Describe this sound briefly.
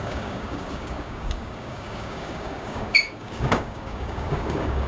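Sailing catamaran underway in heavy seas: a steady rush of wind and water against the hull.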